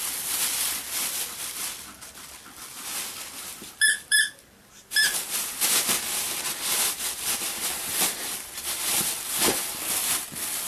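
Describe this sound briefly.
Thin plastic shopping bag rustling and crinkling as a dog noses and chews inside it.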